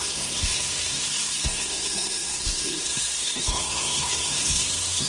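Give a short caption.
Diced turkey breast sizzling in hot oil in a frying pan.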